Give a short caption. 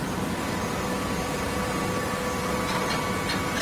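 TCM horizontal hydraulic baler running: a steady drone from the machine, broken by a few sharp metallic clanks. A thin steady whine comes in briefly.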